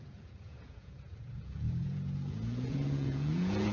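4x4 SUV engine under hard throttle on a steep dirt climb: it eases off to a low rumble, then from about two seconds in revs up again, its pitch rising steadily.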